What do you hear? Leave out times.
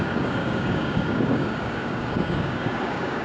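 Steady, distant city traffic din heard from high above the streets.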